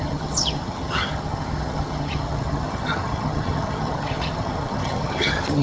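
Birds calling with short, high, falling chirps several times over steady low background noise; near the end a single sharp knock, the loudest sound.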